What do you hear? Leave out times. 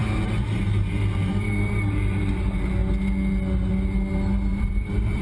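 Race car engine heard from inside the cockpit while lapping the circuit.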